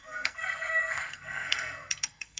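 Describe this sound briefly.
Small metal clicks as a gearbox drain plug is turned out by hand.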